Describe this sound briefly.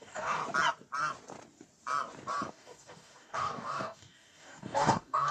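Domestic geese honking: a run of short nasal calls from several birds, overlapping in twos and threes, with brief gaps between.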